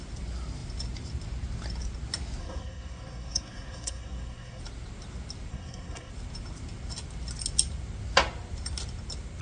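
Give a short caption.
Light, scattered metallic clicks and clinks as the 10 mm bolts of a Harley clutch pressure plate are run out by hand and with a ratchet.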